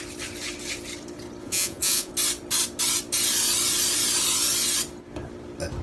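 Aerosol spray can hissing: several short sprays in quick succession, then one longer spray of about a second and a half.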